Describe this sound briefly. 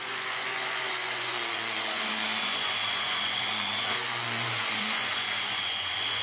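A drill spinning a small abrasive wheel inside the eye of a steel axe head, grinding off rust with a steady high whine.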